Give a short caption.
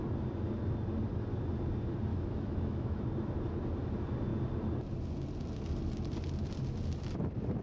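Steady car road noise heard from inside the cabin while driving on a highway: engine and tyre noise with a low hum.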